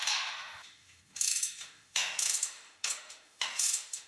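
Ratchet wrench clicking in short repeated strokes, tightening the nuts onto the bolts that join the two platform sections of a hunting blind.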